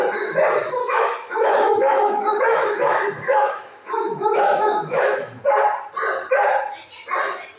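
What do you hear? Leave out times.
Shelter dogs barking in quick, repeated runs with only brief pauses between barks.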